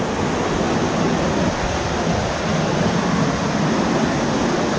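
Water pouring through an opening in the rock into a flooded tunnel: a small waterfall giving a steady, unbroken rush.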